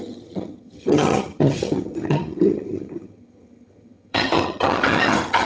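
Pots, lids and kitchen containers clattering and clinking as they are moved about on a counter, in two spells with a short quiet gap before the second, busier one.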